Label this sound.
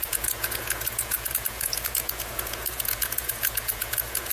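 tongue ring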